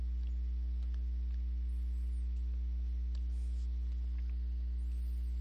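Steady low electrical mains hum with a few higher overtones, unchanging throughout, with a few faint scattered ticks.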